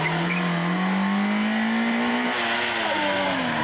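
Small hatchback rally car's engine pulling hard towards the listener, its pitch climbing steadily, then falling away about two and a half seconds in as the car slows for a corner.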